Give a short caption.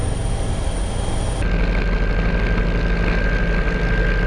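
Bell 412 twin-turbine helicopter running steadily in low flight, turbine and rotor noise loud throughout.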